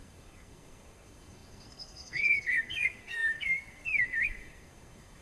La Grande Serve, La Chabanne - peaceful birds singing
a moment of tranquility. hissing trees and singing birds announcing sunset. theres also a dog and a horse nearby.